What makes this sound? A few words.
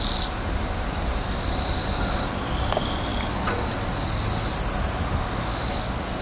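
insects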